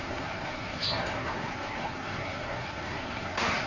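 Curry simmering in an aluminium pot on a gas stove: a faint, steady hiss with a few small pops. About three and a half seconds in comes one short, loud scrape.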